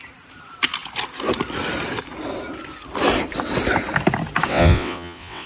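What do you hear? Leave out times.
Stones knocking and scraping against each other as rocks are lifted and shifted by hand among gravel and dry leaves, with rustling.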